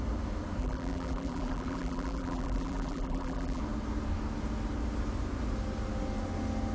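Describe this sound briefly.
Cat 335 Next Gen excavator's diesel engine running steadily under load as it digs.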